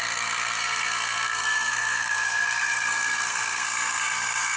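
Electric vacuum pump running steadily while evacuating a car's air conditioning system after a compressor replacement. It is a constant mechanical drone with a whine that falls slowly in pitch.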